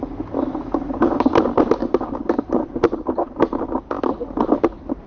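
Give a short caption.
Handling noise from the tripod and camera.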